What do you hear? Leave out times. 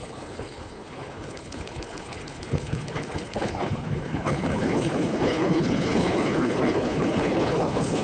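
JR East 209 series electric train passing, its wheels clicking over the rail joints.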